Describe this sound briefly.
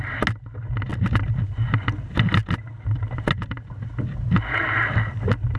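Small sailing dinghy under way in choppy water: a steady low wind rumble on the microphone with water splashing and slapping against the hull, and many irregular sharp knocks and taps from the boat.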